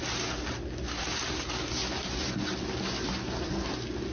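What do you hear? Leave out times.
White packing paper rustling and crinkling as hands work it inside a cardboard shipping box, with small handling knocks. A steady low hum sits underneath.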